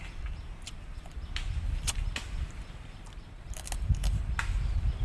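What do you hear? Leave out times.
Close-up eating sounds as food is eaten by hand: chewing with many short, sharp clicks and crunches, over a low rumble.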